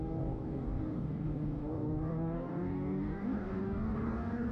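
Two Kawasaki inline-four superbikes, a Z900 and a Z800, running loud together under way. About two seconds in, one engine climbs steadily in pitch as it accelerates over the other's steadier note.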